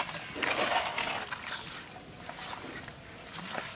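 A hand kneading and rubbing chili powder and salt into raw rui fish pieces in a steel bowl: wet squishing and rustling with small clicks, busiest in the first half. Two short high chirps, about two and a half seconds apart, sound over it.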